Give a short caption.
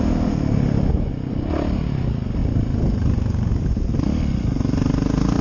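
Yamaha YZ450F four-stroke single-cylinder dirt bike engine ridden hard, its pitch climbing and dropping again and again with throttle and gear changes, with a couple of brief let-offs. Heard from a helmet-mounted camera, with the bike's rattle mixed in.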